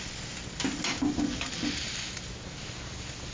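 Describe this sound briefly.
Homemade Super Cat alcohol stove burning under a titanium cup of water: a soft sizzling hiss, broken by several sharp clicks and knocks of handling.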